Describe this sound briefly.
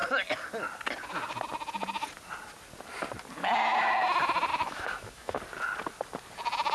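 A close flock of sheep and goats bleating: several wavering calls.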